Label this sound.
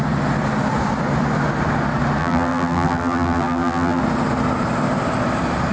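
traffic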